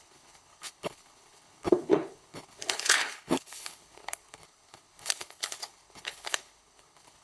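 Foil sachet of dried yeast crinkling as it is picked up and handled, in several short bursts: the loudest rustles about one and a half and two and a half seconds in, then sharper crackles near the end.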